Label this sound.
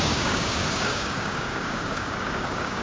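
ocean waves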